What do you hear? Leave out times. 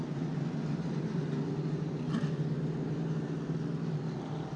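Pro Late Model stock car V8 engines running at caution pace behind the pace truck: a steady engine drone holding an even pitch as the cars file past the flag stand.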